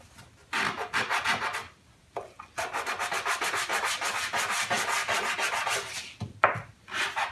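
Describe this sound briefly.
Oak-topped wooden bottle stopper rubbed back and forth by hand on a sheet of sandpaper laid flat, sanding down the rough edges of the glued-on top. Quick scratchy strokes come in short bouts.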